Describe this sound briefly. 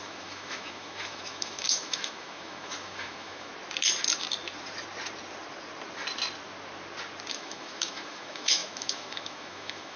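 Lego bricks being handled and pressed together.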